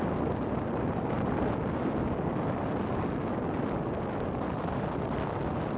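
Wind blowing hard across the microphone over open sea: a steady, loud rushing rumble with no clear tones.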